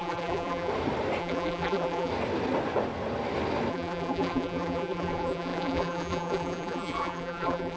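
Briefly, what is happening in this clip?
Hankai Tramway streetcar running along street track, heard from inside the car: a steady whine over the rumble of wheels on rails.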